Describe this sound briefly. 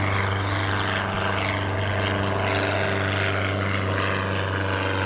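Scottish Aviation Bulldog's four-cylinder piston engine and propeller running at steady power as the plane goes past.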